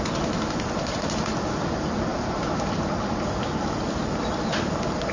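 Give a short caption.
White-eyes bathing under falling water: a steady hiss and patter of spraying water with quick fluttering wingbeats and sharp little clicks as the birds splash and shake.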